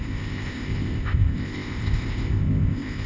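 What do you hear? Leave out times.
A motorboat's engine running steadily under the rushing water of its wake.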